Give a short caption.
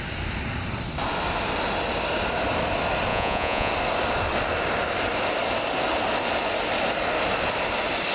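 F-35 Lightning II's single turbofan jet engine running.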